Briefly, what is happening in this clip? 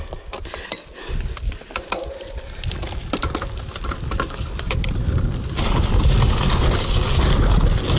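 Mountain bike rolling fast downhill over dirt and grass, with wind rushing over the microphone and the bike rattling over bumps.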